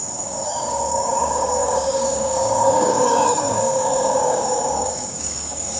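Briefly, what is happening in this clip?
Male mantled howler monkey roaring.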